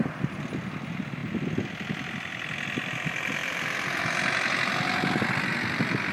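Strong wind gusts buffeting the phone's microphone in irregular low rumbles, with a broad rushing that swells toward the middle and then eases.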